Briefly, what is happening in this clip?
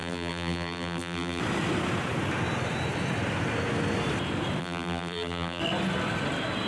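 Busy street traffic with engines running and a steady wash of road noise.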